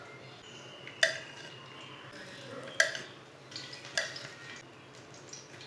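Metal kitchen tongs clinking against a ceramic plate as fried eggplant slices are set down on it: a few separate sharp clinks a second or two apart.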